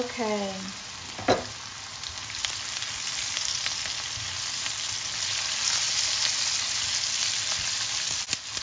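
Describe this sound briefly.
Sliced onions and spices frying in coconut oil in a wok, a steady sizzle, with two sharp knocks.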